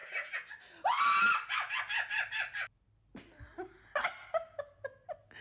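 A woman laughing hard in quick repeated bursts for about three seconds. After a short break come a few brief, high sounds.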